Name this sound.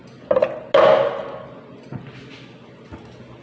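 bowl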